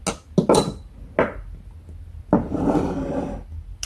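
A perfume bottle and its cap being handled: three sharp clicks in the first second and a half, the loudest just under a second in, then a rubbing scrape lasting about a second.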